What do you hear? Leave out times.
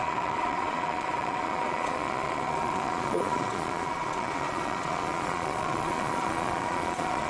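HDPE pipe extrusion line running: a steady drone of factory machinery with a constant high whine over it.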